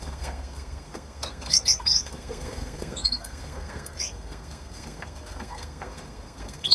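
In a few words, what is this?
canary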